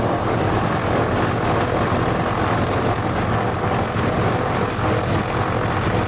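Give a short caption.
Beechcraft C-45 Expeditor's twin Pratt & Whitney R-985 radial engines running steadily while the plane taxis, heard from inside the cockpit.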